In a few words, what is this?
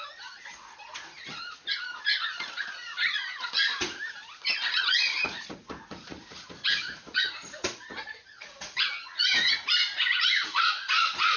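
puppy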